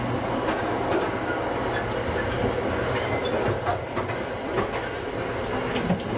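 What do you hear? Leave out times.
Amtrak passenger train running, heard from inside the cars: a steady rumble of wheels on rail.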